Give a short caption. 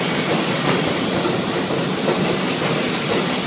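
An R62A subway train pulls out of an elevated station and runs past, its wheels on the track making a steady, loud noise throughout.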